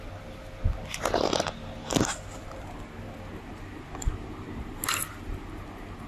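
Leafy branches rustling and crackling: a dense burst about a second in, a sharper loud crackle a moment later, then a smaller rustle and a few faint clicks later on.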